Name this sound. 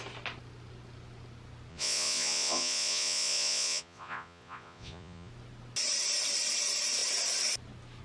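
water tap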